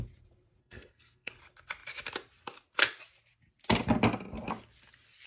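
Hands handling small cosmetic packaging and lipstick tubes: scattered light clicks and taps, with a louder stretch of rustling about four seconds in.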